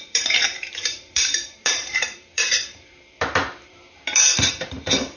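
A metal spoon scraping seasoning juices out of a ceramic bowl: a run of quick scrapes and clinks, a short lull about halfway through, then a few more strokes.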